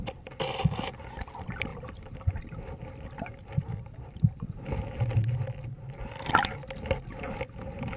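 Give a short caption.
Muffled underwater sound through an action camera's waterproof housing: water moving around the camera.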